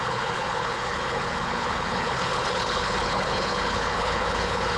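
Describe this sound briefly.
Caterpillar D6H crawler dozer's diesel engine running.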